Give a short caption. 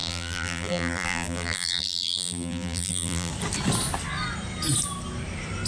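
Several birds chirping, squawking and calling, with short chirps and gliding calls overlapping, over a low steady hum.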